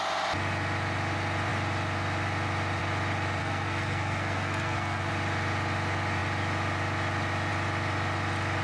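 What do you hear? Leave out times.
Heavy military tow truck's diesel engine idling with a steady low hum.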